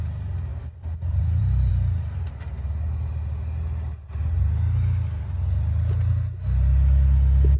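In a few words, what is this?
jeep engine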